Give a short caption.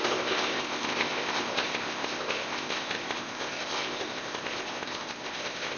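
Hard rain pelting steadily on a skylight roof window, a dense, even patter of drops striking the pane.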